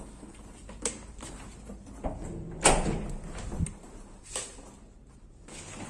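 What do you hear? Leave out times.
Handling and movement noises, irregular knocks and rustles.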